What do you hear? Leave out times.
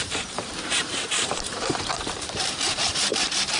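Dry shrub branches and twigs crackling, scraping and snapping as they are grabbed, pulled and broken by hand: a quick, irregular run of cracks and rustles.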